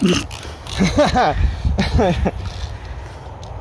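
A man's voice in short wordless bursts, like laughter or vocalising, three times in the first two and a half seconds, then only a low steady rumble.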